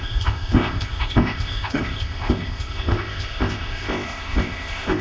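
Steam-train chugging sound of a toy locomotive: regular chuffs about three a second over a steady hum.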